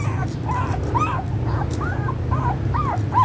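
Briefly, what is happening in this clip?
Newborn puppies whimpering and squeaking as they suckle from their mother.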